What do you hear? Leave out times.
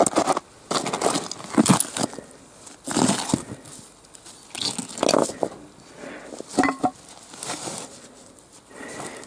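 Lumps of quartz being turned over and shifted by a gloved hand: a string of short, separate scrapes, rustles and knocks of stone against stone and gravel.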